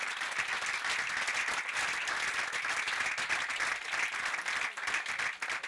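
Audience applauding: many people clapping at once, loud and steady throughout.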